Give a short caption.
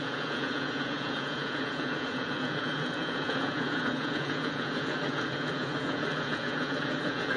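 Double-stack container cars of a CSX intermodal freight train rolling past, a steady rumble of steel wheels on the rails.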